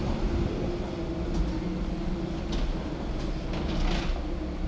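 Steady mechanical hum and rumble inside an airport jet bridge, with a wheeled suitcase rolling along the floor. A few short clicks and rattles come as the wheels cross the floor joints.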